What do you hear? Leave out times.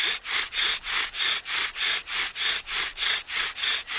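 A knife blade carves a notch into a large-toothed aspen fireboard, with light scraping and a few sharp clicks.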